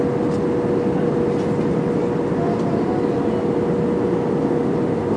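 Airbus A320 cabin noise during descent: steady engine and airflow noise with a constant mid-pitched hum, heard from a seat over the wing.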